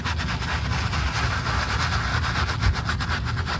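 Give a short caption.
Wooden-handled bristle brush scrubbing lather into a black leather high-heeled shoe, in rapid repeated strokes.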